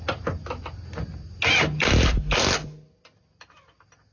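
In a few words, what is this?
engine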